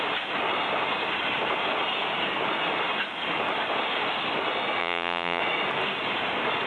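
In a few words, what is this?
freight train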